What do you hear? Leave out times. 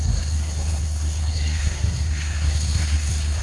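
Forest insects chirping and buzzing.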